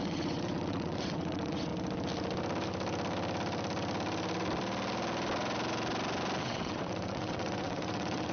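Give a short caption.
Harley-Davidson Shovelhead V-twin engine on a chopper, running steadily, heard from on the bike.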